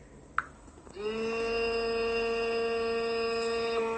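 A voice holding one steady hummed note for about three seconds, starting a little over a second in, after a faint click.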